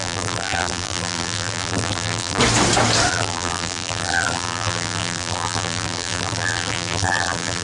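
Steady rain falling on wet concrete and puddles: a dense patter of many small drop splashes. A faint low steady hum runs underneath.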